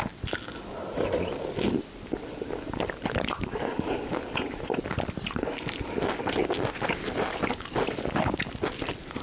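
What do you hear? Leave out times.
Close-miked chewing of pork belly gimbap: wet mouth sounds with frequent crisp crunches and clicks, some of them sharper and louder.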